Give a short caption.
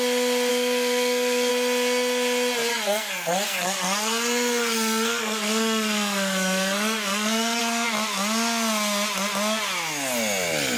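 Two-stroke carving chainsaw running at high revs while cutting into wood.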